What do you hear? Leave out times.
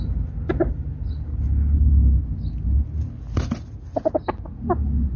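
Rooster clucking in short low calls.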